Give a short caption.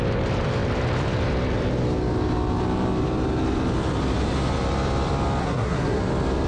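Ducati Monster 1200's L-twin engine under hard riding: the revs climb and fall again and again as it runs up through the gears and backs off for the bends.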